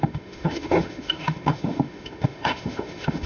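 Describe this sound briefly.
Steel rolling pin rolling bhatura dough out on a stainless-steel plate: soft irregular knocks and rubbing.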